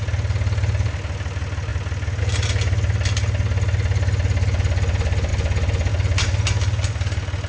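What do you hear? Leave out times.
John Deere 5300 tractor's diesel engine running under load as it pulls shrubs out of the ground.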